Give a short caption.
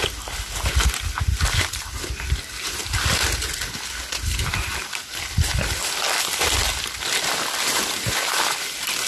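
Footsteps and bodies pushing through dry grass and undergrowth: irregular crackling and rustling of stems and leaves, with low thumps from a hand-held microphone on the move.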